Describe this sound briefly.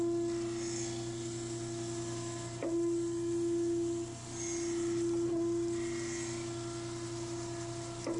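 Okamoto wet surface grinder running with coolant on, its wheel grinding a hollow prism straightedge on a cleanup pass, now cutting at both ends. The grinding rises and falls as the table carries the work back and forth under the wheel, over a steady hum from the spindle.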